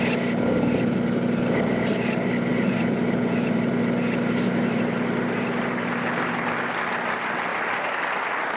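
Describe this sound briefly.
A small engine running steadily, with a regular ticking beat over its hum.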